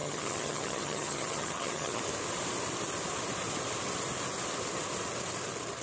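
Glittering Peacock Diwali fountain firecracker spraying fanned jets of sparks with a steady hissing rush. A short falling whistle sounds right at the start, and the hiss dies away at the very end.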